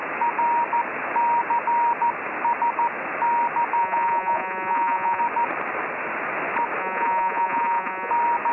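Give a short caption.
Morse code from the XE1RCS 10-metre ham radio beacon on 28.183 MHz, received on a Kenwood TS-50 in CW mode as a tone of about 1 kHz keyed on and off over steady band hiss.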